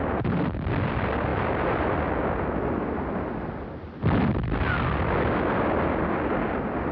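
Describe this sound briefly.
Artillery firing in a continuous barrage.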